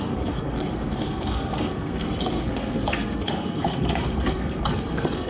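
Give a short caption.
Large curly-coated dog lapping water from a bowl: a continuous run of wet laps and splashes with small clicks.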